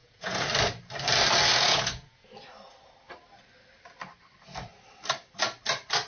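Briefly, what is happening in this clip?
KH 230 knitting machine being worked by hand.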